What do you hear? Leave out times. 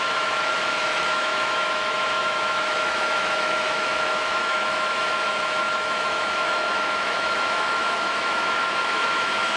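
Airliner jet turbines whining steadily at low power, a rushing hiss with a high steady whine on top.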